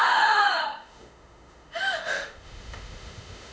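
A young woman screaming, one long high cry that falls away about half a second in, then a shorter, broken cry about one and a half seconds in.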